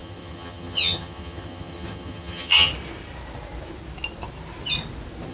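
Mostly quiet, with a few small clicks and squeaks from a silicone pastry brush dipped in a glass jar of honey and dabbed onto baked brioche; one sharper click about two and a half seconds in.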